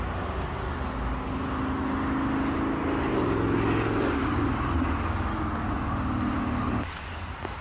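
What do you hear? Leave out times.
Road traffic passing on a busy road, swelling and fading.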